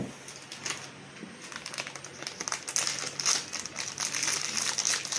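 Thin plastic packaging crinkling and rustling as it is handled and pulled open, growing denser from about one and a half seconds in. A light knock just after the start.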